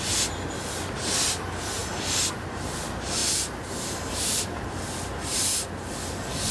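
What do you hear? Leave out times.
C56 steam locomotive rolling slowly without its own fire, pushed by a diesel locomotive, its cylinders exhausting in rhythmic hissing chuffs.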